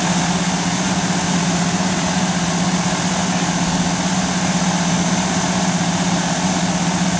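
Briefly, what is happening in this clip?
The Detroit Diesel Series 60 inline-six diesel of a 2004 Seagrave pumper fire engine idling steadily, with an even low hum.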